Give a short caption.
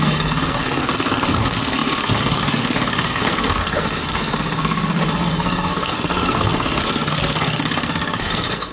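Mamod SR1A live-steam model steam roller running, its small single-cylinder steam engine working steadily with a constant hiss of steam.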